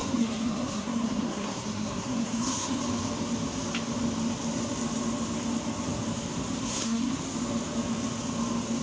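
Steady hum of bakery machinery: a low drone under an even rushing noise, unchanging throughout.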